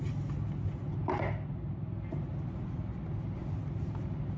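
A sharp double knock from a cardboard oracle-card box being handled, its lid or the box striking, about one and a half seconds in, over a steady low hum.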